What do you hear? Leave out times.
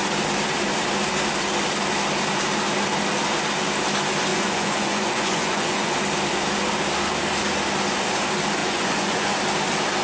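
Aquarium aeration and filtration running: a steady hum with a constant bubbling hiss from air rising through the tank.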